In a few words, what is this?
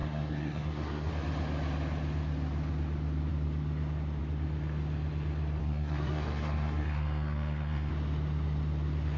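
ship engine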